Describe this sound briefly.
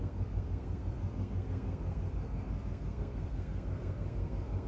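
Steady low rumble of wind buffeting the microphone high on a container ship's bridge wing, with a faint steady hum underneath.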